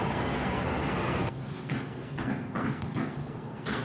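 Steady outdoor background noise that drops away about one and a half seconds in. A quieter room follows, with a few sharp clicks and taps of small objects being handled, three of them close together near the end.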